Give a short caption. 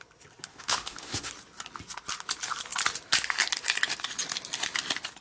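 Light clicks of small plastic toys being handled.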